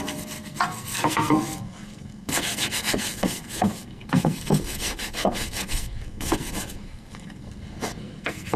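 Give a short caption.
Scrubbing.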